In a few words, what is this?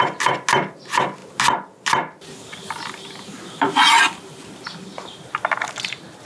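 knife chopping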